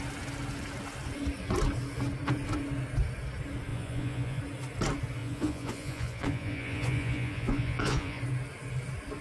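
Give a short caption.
Steady low kitchen hum.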